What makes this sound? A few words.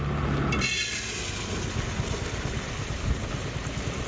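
rice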